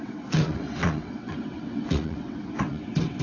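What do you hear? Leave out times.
Scattered clicks, knocks and rubbing from hands and objects being moved about in a glass reptile tank, over a steady low hum.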